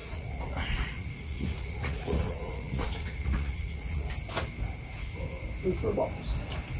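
Steady high trill of crickets in the background, with a few light clicks and taps as the outboard's lower-unit parts are handled.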